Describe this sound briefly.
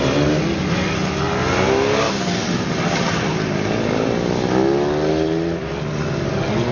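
Honda NSR250R's two-stroke V-twin engine revving up and falling back over and over.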